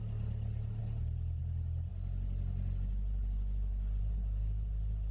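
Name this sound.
boat engine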